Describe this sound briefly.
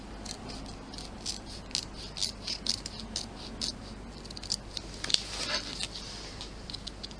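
Small appliqué scissors snipping in short quick cuts, trimming the edge of a stitched window in the hooped material.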